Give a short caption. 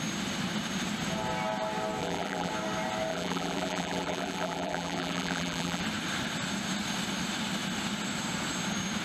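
Eurocopter EC130 B4 helicopter's turbine engine running steadily on the helipad, with a constant high whine.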